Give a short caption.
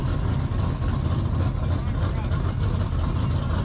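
Steady low rumble with indistinct voices in the background.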